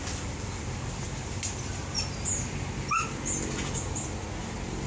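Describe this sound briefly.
A dog giving short, scattered whimpering yips, each a brief rising cry.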